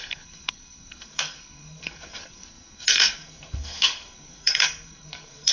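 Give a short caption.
Irregular clicks and knocks of hands handling an RC car's plastic chassis and metal drive parts while working a part loose from the motor mount, with a few sharper knocks among them.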